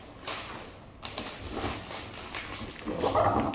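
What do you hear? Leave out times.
Christmas wrapping paper crinkling and rustling as it is folded and pressed over a large cardboard box.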